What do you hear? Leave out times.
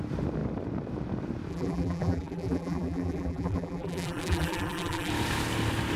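Wind on the microphone and water rushing past the hull of a catamaran under way.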